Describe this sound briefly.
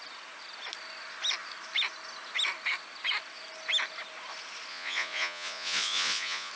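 A run of about ten short, high bird calls.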